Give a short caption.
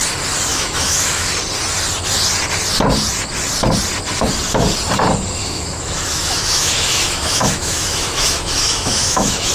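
Rubbing and scattered sharp knocks from handling and staining a wooden shelf board.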